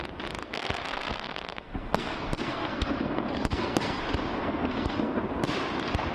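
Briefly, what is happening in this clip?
Fireworks display: aerial shells bursting one after another in a fast, dense barrage of bangs.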